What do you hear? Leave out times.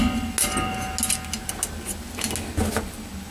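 Metal clinks and taps as pliers and a coil spring knock against the frame of a 1/8-scale freight car truck while the spring is pushed into its pocket.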